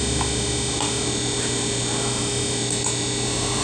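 Low steady electrical hum of room tone, with a few faint clicks: one about a second in and two close together near three seconds.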